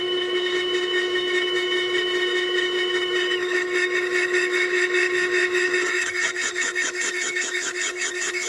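Homemade small CNC lathe's spindle starting up, its whine rising quickly and then running steady, with a higher whine that stops about three and a half seconds in. From about five and a half seconds in, the carbide turning insert bites into the end of a steel bar, adding a fast, even cutting rasp.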